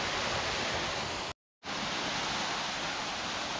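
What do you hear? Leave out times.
Small waterfall pouring over a rock ledge and splashing onto a boulder into a pool, heard close up as a steady rush of falling water.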